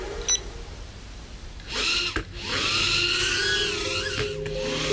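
A JJRC H36 mini quadcopter's tiny motors and propellers spin up about two seconds in with a high whine that rises and falls in pitch as the throttle is worked, dropping out briefly twice. A brief high tick comes about half a second in.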